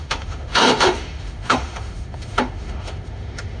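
Handling noise of a Kevlar and fibreglass turbo blanket being worked down over a turbocharger: a handful of short scrapes and knocks, the loudest just under a second in.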